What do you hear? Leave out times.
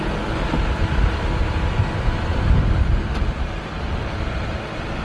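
Tractor engine running while pulling a plough, with strong wind gusting and rumbling on the microphone.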